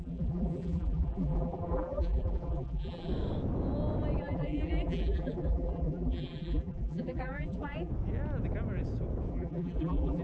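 Wind rushing over the camera microphone, rising within the first second as the tandem paraglider leaves the slope and then holding steady and loud in flight. Brief wavering high-pitched sounds come a few times over the wind, about four seconds in and again near the eight-second mark.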